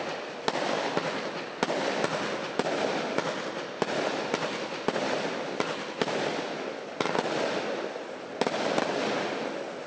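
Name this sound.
firework cake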